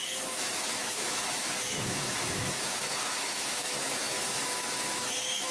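Shop vac running steadily: an even rush of air with a faint steady whine from the motor.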